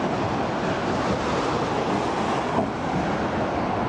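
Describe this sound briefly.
Heavy road traffic passing close by: a steady wash of tyre and engine noise.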